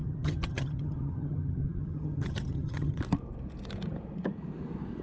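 Irregular sharp clicks and crackles of hands handling gear or a fish close to the microphone, over a steady low rumble.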